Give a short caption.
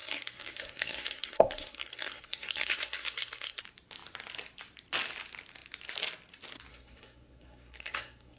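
A thin, crisp round cracker being bitten and chewed close to the microphone.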